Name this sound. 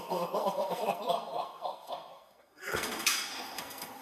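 laughter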